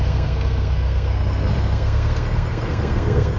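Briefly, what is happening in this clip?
Tractor engine running steadily with a low, even engine note.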